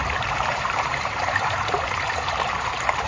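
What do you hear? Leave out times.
Shallow creek trickling steadily over flat stones.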